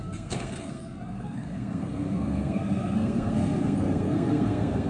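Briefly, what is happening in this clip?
Automated side-loader garbage truck at work: the diesel engine runs with a steady hydraulic whine while the arm lifts and empties carts, and repeated clanks and bangs come from the carts striking the hopper.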